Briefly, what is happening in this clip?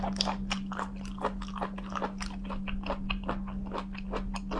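Close-miked biting and chewing of food: dense, irregular wet clicks and crunches throughout.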